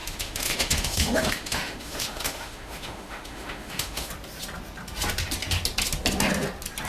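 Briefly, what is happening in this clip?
Pug puppy vocalizing now and then as it plays with a flat mop, while the mop head scrapes and knocks over a wooden floor.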